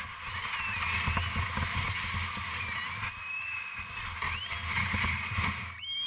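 Plastic sled sliding over snow: a rough scraping hiss with low rumbling knocks as it bumps along, and high squeaky tones gliding up and down over it, strongest near the end.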